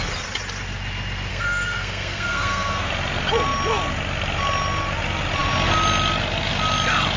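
Truck engine running steadily while a reversing alarm beeps, short even beeps a little faster than one a second, starting about one and a half seconds in.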